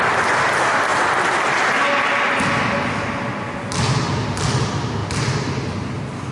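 Crowd and player noise echoing in a gym, fading, then a basketball bounced three times on the court floor at an even pace. This is the shooter's bounce routine before a free throw.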